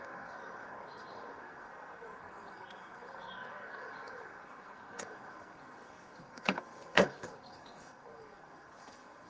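Two sharp clicks about half a second apart a little past the middle, the door handle and latch of a BMW 325i convertible releasing as the door is opened, over a faint outdoor hiss with a few bird chirps.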